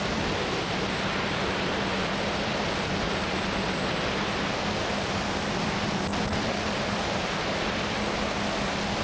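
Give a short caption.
A quadcopter's propellers and motors heard through its onboard camera: a steady hiss of rotor wash and wind over the microphone, with a low, steady hum underneath.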